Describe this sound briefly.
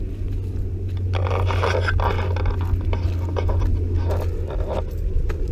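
Radio-controlled scale truck driving over grass and leaf litter: a steady low hum from its drivetrain.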